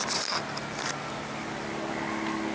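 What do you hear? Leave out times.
Light aircraft engine droning steadily high overhead.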